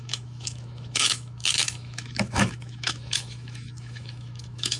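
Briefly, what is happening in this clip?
Sharp plastic clicks and clacks at irregular intervals, over a steady low hum.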